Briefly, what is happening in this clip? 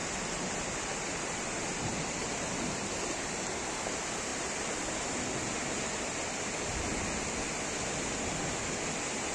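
Steady rushing of a fast-flowing river swollen with muddy rainwater, a constant even roar of water.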